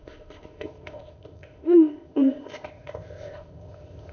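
Eating sounds of noodles being slurped and chewed, with many small sharp clicks. About two seconds in, a woman's voice gives two short, falling moans close together.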